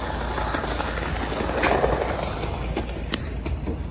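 Battery-powered toy train running along its plastic track, the motor whirring and the wheels rattling on the rails, getting louder as it passes close about two seconds in. A couple of sharp clicks follow a little after three seconds.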